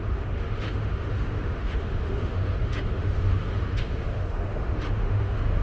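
City street background: a steady low traffic rumble with a faint tick about once a second.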